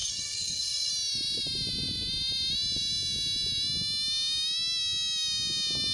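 A large frog held in a man's hands screaming: its distress call, one long unbroken high-pitched wail that rises slightly in pitch about five seconds in.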